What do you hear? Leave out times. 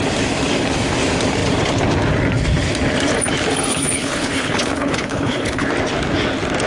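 Mountain bike being ridden down a dirt trail: continuous rolling and rattling riding noise.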